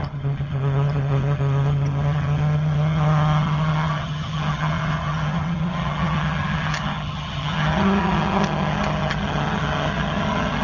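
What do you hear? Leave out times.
Rally car engine at full throttle on a gravel stage.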